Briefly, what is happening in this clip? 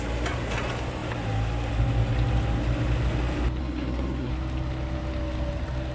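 Bobcat S185 skid steer's diesel engine running.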